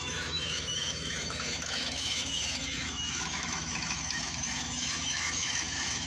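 Diesel engine of a JCB tracked excavator running steadily as it digs with its bucket.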